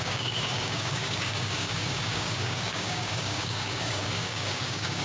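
Country-chicken and chana dal curry sizzling gently in its pan: a steady soft hiss with a few faint pops.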